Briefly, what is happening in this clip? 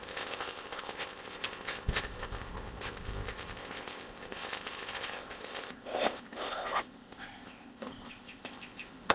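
A pot of chicken and vegetable stew cooking, with a steady crackle and sizzle of many small pops.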